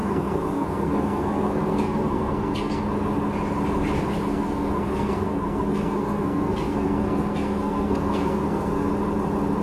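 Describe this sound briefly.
Transit bus running, heard from inside the passenger cabin: a steady engine and drivetrain hum with scattered light clicks and rattles.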